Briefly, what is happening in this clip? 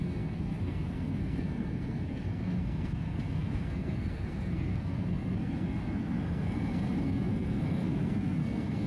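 Freight train of covered hopper cars rolling past at close range: the steady running noise of steel wheels on the rails, even in level throughout.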